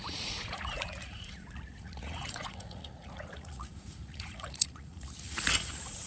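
Shallow water sloshing and trickling around an angler's legs as he wades the flats, over a low wind rumble on the microphone, with a few small clicks from the spinning reel. It swells briefly louder near the end.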